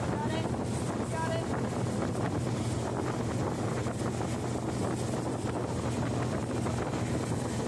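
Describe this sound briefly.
Motorboat engine running steadily at towing speed, with wind buffeting the microphone and water rushing in the wake.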